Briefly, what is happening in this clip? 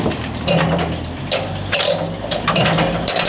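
Irregular metallic clicks and clinks from the mechanism of a Fuller 33 kV on-load tap changer as it is hand-cranked, moving the contact carriages along their helical drive shafts.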